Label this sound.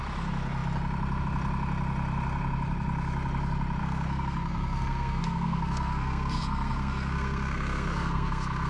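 truck engine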